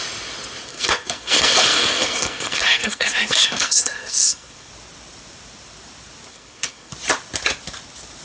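Tarot cards being handled on a table: a sharp snap about a second in, then papery rustling and light taps as cards are slid and laid down. After a quiet stretch, a few more taps near the end as another card goes onto the pile.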